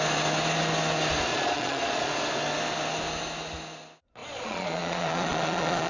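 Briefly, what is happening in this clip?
Handheld mattress vacuum cleaner running steadily on a mattress, a continuous motor hum and whine with suction hiss.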